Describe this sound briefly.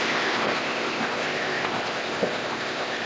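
Rushing water of a mountain creek, a steady even hiss that slowly grows fainter.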